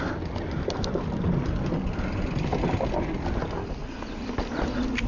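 Full-suspension mountain bike rolling fast along a trail: tyre rumble and wind buffeting the microphone, with scattered sharp clicks and rattles from the bike.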